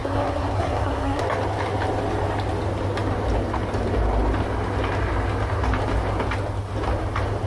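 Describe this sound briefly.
O gauge model railway train running past: a steady motor hum and rumble with scattered sharp clicks of wheels over the rail joints.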